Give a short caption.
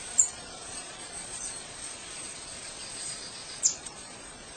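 Birds chirping over a steady background hiss.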